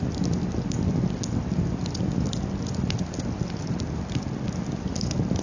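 Small open wood campfire burning on the ground, crackling with irregular sharp snaps and pops over a low steady rumble.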